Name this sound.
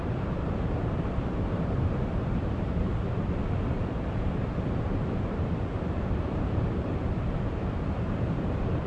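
waterfall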